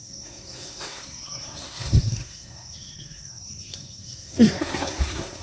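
Outdoor ambience of a steady high insect drone, with a few soft low thumps, the loudest about three-quarters of the way through.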